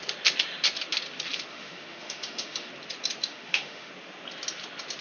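Typing on a mechanical keyboard with MX-style key switches: a quick run of key clicks for about two seconds, then scattered keystrokes until near the end.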